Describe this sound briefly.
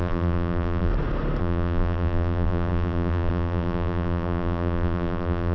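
Washington Metro train running, heard from on board.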